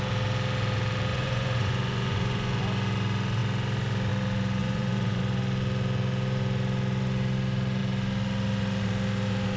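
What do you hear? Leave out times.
Car engine running steadily at a near-constant speed.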